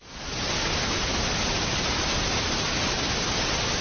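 Television static: a steady, loud hiss like an untuned analogue TV, starting just after the beginning.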